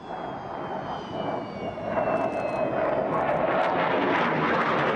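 MiG-21's single turbojet engine on a low display pass. A falling whine sits over the jet noise early on, and the noise swells over the first two seconds and stays loud as the fighter goes by.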